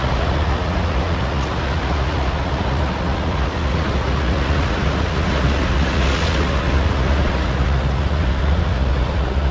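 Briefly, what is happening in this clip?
Waves breaking and washing over a rocky shoreline, with wind rumbling on the microphone.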